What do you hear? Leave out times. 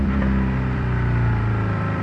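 BMW R1100R's air/oil-cooled boxer twin engine, recorded from under the seat while riding, its revs climbing and dropping several times as the bike accelerates and rolls off again.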